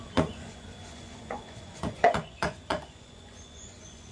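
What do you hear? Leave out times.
Hand carving of wood for a barong mask: irregular sharp taps and knocks of a carving tool on the wood, some in quick pairs, with a faint steady high tone underneath.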